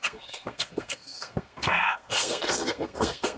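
Close-miked wet chewing, smacking and sticky mouth clicks as a person eats saucy roast poultry, with a louder wet slurp a little after one and a half seconds in.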